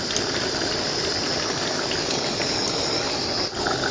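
Chicken and potato curry simmering in a steel kadai over a gas burner: a steady, even hiss.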